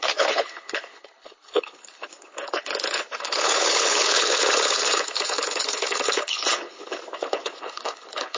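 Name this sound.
bolt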